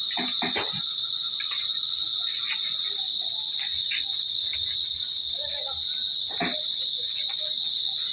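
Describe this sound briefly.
Night-time insect chorus, mainly crickets: several steady, pulsing high-pitched trills layered at different pitches, with faint scattered clicks underneath.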